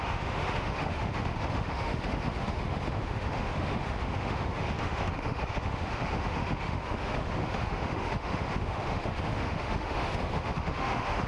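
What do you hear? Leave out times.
Steady wind rushing over the microphone of a camera on a motorcycle moving at highway speed, with the bike's road and engine noise underneath.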